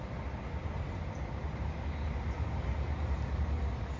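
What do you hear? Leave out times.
Diesel engine of a Marcopolo-bodied intercity coach running as the coach rolls slowly forward.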